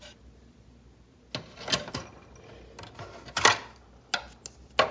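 Hard plastic toy parts clicking and clacking in a quick, irregular string of taps, beginning about one and a half seconds in, as the projector piece of a Calico Critters lighthouse is pulled out and fitted back into place.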